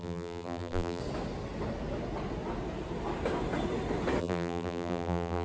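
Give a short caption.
New York City subway train pulling out of an underground station and accelerating past the platform.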